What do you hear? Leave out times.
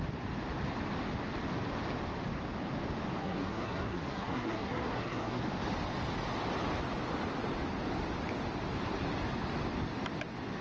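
Ocean surf breaking and washing in, a steady rushing noise, with wind buffeting the camcorder microphone.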